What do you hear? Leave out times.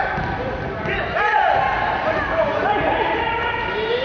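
A basketball bouncing on a hardwood gym floor during wheelchair basketball play, with players' voices calling out in the echo of a large sports hall.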